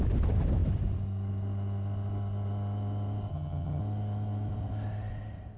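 Wind buffeting the microphone over surf for about a second, then a motorcycle engine running steadily at an even speed, a constant hum that fades out near the end.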